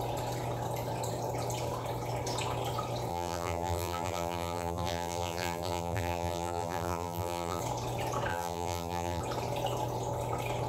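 Aquarium air bubbles rising and popping steadily, with many small drip-like ticks over a steady low hum.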